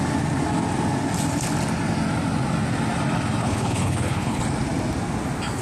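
Steady low rumble of wind on the microphone and road traffic, with no distinct engine note.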